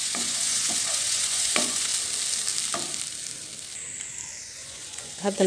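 Minced meat sizzling in a hot non-stick frying pan while it is stirred with a wooden spoon, with a few short scraping strokes. The sizzle grows quieter in the second half.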